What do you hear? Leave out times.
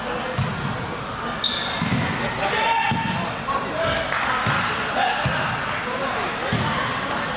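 Indoor volleyball rally: repeated sharp smacks of the ball being struck and hitting the floor, among players' indistinct shouts and chatter, echoing in a large gym.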